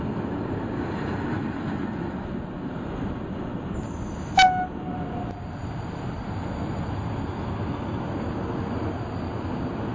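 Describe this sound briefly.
Freight train of covered sliding-wall wagons and container wagons rolling past at close range, a steady rumble of wheels on rails.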